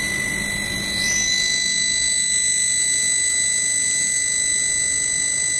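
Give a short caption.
Fiber laser tube-cutting machine running while it cuts a steel tube held in a rotary chuck: a steady high-pitched whine over a hiss.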